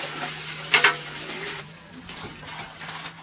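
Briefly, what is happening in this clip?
Food frying in a pan and being stirred, with the utensil scraping and clinking against the pan and a few sharp clinks.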